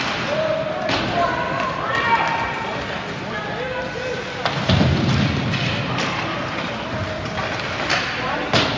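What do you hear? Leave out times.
Ice hockey game sounds in an echoing rink.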